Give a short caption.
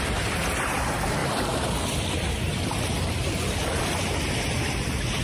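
Wind rumbling on the microphone.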